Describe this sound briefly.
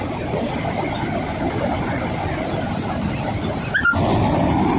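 Floodwater of a swollen river rushing and churning past bridge piers: a steady rushing noise.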